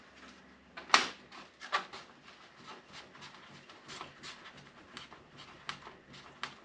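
Spring clamps being fitted onto a window louver on a van's rear door: a string of irregular sharp clicks and taps, the loudest about a second in.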